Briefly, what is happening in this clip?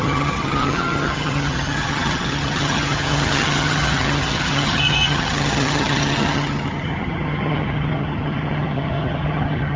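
Motorcycle engine running under way, with wind rushing over the helmet microphone and tyres hissing on the wet road.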